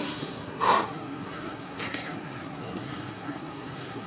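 Short, forceful breaths through the nose, the loudest about a second in, as a lifter braces before a heavy grip pull. Quiet room hiss under them.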